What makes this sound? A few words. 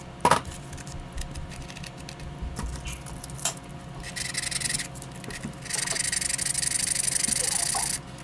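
handling noise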